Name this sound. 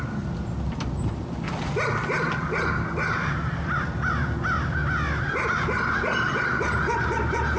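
dog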